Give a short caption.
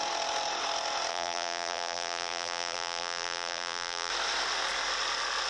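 Corded electric jigsaw switched on suddenly and cutting through a wooden board, its reciprocating blade running steadily.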